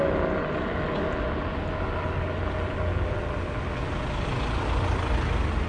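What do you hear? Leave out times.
Dual Pro (Dragon Lightning V2) dual-motor electric scooter at speed.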